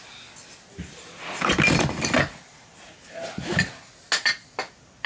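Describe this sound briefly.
Wooden toy train track pieces knocking and clacking together as they are handled on carpet.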